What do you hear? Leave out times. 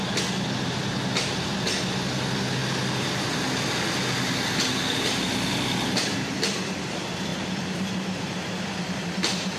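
Diesel railcar passenger train rolling past as it departs: a steady diesel engine hum under a rumbling of wheels, with sharp clicks, often in pairs, as the wheels cross rail joints.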